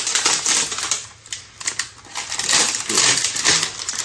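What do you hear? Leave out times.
Plastic protective wrap being peeled and pulled off a new HP Envy x360 laptop.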